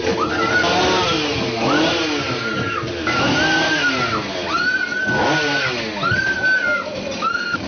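Chainsaw engine revved over and over, each rev climbing quickly to full throttle, holding briefly and dropping back, roughly every second and a half.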